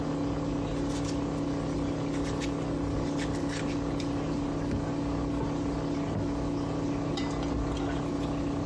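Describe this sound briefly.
A steady motor hum with several fixed tones runs throughout, over a scattering of light clicks and taps as an onion is sliced by hand with a knife and the pieces drop into a glass baking dish.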